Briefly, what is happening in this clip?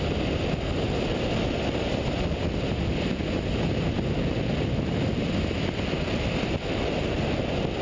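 Yamaha MT-09 Tracer motorcycle under way at speed: its three-cylinder engine running under heavy wind rush on the microphone, a loud, steady low rumble.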